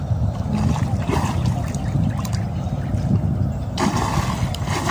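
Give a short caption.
River water sloshing and lapping around swimmers moving face-down at the surface.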